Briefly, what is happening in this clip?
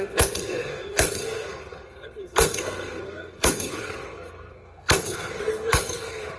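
Gunshots on a shooting range: about ten single shots at irregular intervals, each a sharp crack with a short echo, two of them in quick succession late on.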